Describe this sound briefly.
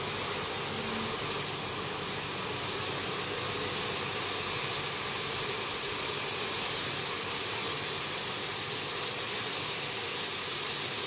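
Plastic film recycling extruder line running: a steady, dense machine noise of motors and hiss.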